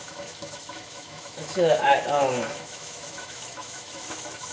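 A short wordless vocal sound, a hum that falls in pitch, about two seconds in, over a faint steady hiss.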